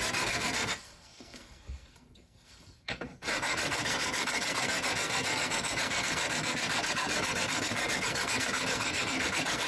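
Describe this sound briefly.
Steel card scraper, held edge-down in a wooden block, rubbed rapidly back and forth on a diamond sharpening stone to flatten its edge and quickly remove metal: a steady, fast scraping rasp.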